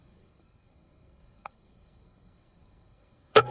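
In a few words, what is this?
air rifle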